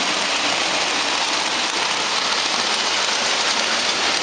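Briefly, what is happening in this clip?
Lionel O-gauge model trains running on three-rail metal track: a steady rushing noise of wheels and motors.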